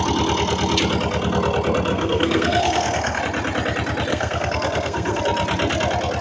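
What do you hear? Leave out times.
Small farm tractor's engine running steadily as it drives across a tilled field.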